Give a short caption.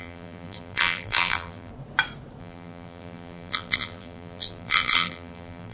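Metal spoons clinking and scraping lightly against a ceramic bowl and plate as corn kernels are spooned out and arranged: a dozen or so irregular light clinks over a faint steady hum.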